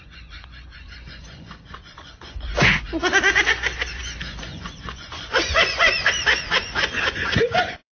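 Laughter in short rhythmic pulses, with a sharp smack about two and a half seconds in, after which the laughter gets louder and higher-pitched. The sound cuts out briefly near the end.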